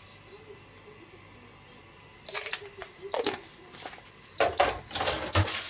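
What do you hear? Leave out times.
Pots, pans and metal utensils being handled on a kitchen stove: a run of irregular clinks and knocks.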